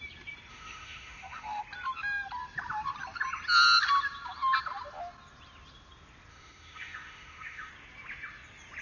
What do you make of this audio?
The sound of a magpie in Fryers Forest.
Recorded with a mid-side configuration using a Sennheiser MKH 416 paired with a MKH 30 into my Zoom F4.
bird, Atmos, australia, magpie, field-recording, nature